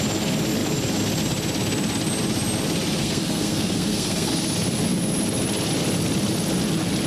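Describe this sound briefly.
Sikorsky VH-3 Sea King helicopter (Marine One) running on the ground with its main rotor turning: a steady, loud turbine whine over the rotor noise.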